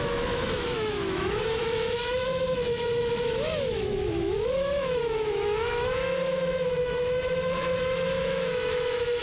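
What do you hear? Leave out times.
Motors and tri-blade props of a 7-inch FPV quadcopter (Emax Eco II 2806.5 motors, HQ 7x3.5x3 props) whining in flight, the pitch swooping up and down constantly with throttle changes, over a rush of wind and prop wash.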